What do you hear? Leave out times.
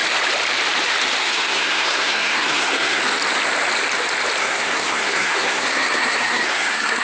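Muddy river in flood rushing past the bank, a steady, even rush of fast water.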